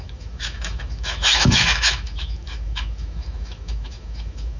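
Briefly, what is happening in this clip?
A spoon scraping and tapping and paper cupcake liners rustling as cake batter is portioned into a metal muffin tin. The sounds come as about six short scrapes and rustles.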